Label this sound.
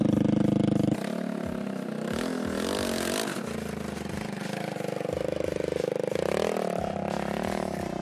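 go-kart engine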